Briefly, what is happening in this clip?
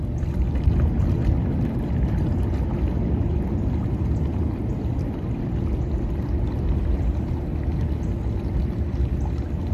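Radio-controlled model boat running on a pond: a steady motor hum over a constant hiss of water.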